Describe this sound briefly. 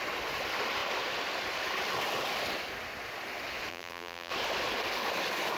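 Small sea waves breaking and washing up on a sandy beach.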